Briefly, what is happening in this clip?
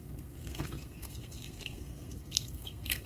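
A ferret crunching dry kibble pellets.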